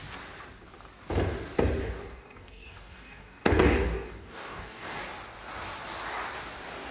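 Three sudden dull thumps: one about a second in, a second just after, and the loudest near the middle, each dying away quickly, over a steady background hiss.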